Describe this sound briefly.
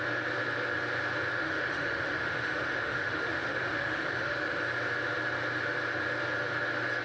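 Rambold turret lathe running steadily with a high-pitched whine while a turret tool, fed by the capstan handle, cuts a knuckle bushing from bar stock.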